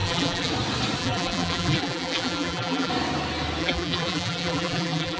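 Stir-frying in a steel wok over a gas wok burner: a steady rush of burner noise and hiss, with the metal spatula clinking against the wok a couple of times as egg, greens and sambal are tossed.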